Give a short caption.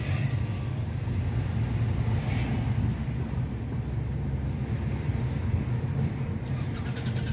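Steady low rumble of road and engine noise heard from inside a moving car, with a few brief higher hisses from passing traffic.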